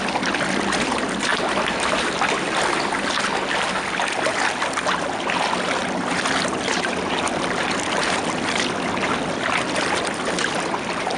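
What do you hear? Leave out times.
Water splashing and trickling around a kayak as it is paddled, with many small irregular splashes and drips over a steady wash of water.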